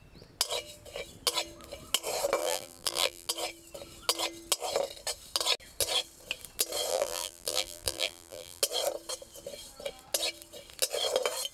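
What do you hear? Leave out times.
Metal spatula stirring and scraping whole coriander, cumin and fennel seeds around a dry metal kadai, dry-roasting the spices: rapid repeated scrapes with the seeds rattling and a steady ringing tone from the pan.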